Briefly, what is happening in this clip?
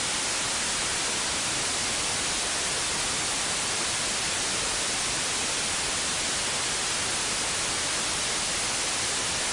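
Steady static hiss from an HDSDR software-defined radio demodulating wideband FM. Only noise comes through, with no station audio, although the station's carrier shows on the waterfall. The hiss is even throughout and strongest in the treble.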